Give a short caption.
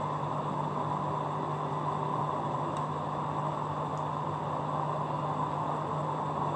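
Aquarium pump running: a steady low hum under an even hiss.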